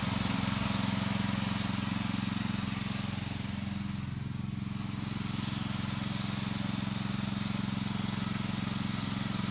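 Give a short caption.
Wheel Horse garden tractor engine running steadily under load, pulling a plough through garden soil.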